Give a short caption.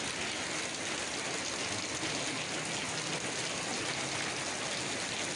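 Rain falling steadily on wet brick paving: an even, unbroken hiss of drops.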